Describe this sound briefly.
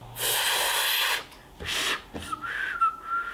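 A woman whistling through pursed lips: first a few breathy puffs of air with no note.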